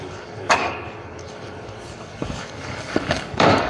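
Four dull knocks with rubbing in between as a paper towel is pressed and wiped against a whiteboard, the loudest knock near the end.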